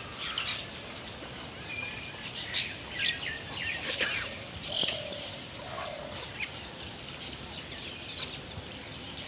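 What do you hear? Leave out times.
Steady high-pitched drone of an insect chorus with scattered bird chirps and calls over it.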